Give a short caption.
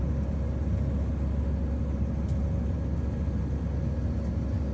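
Jet airliner cabin noise during the climb after takeoff: a steady, loud low rumble of the engines and airflow heard from a seat over the wing.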